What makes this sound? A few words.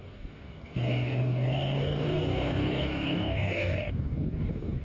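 car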